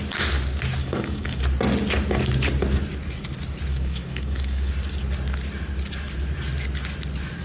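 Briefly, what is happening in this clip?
Glitter slime being stretched, folded and pressed by hand: a run of soft sticky crackles and small pops.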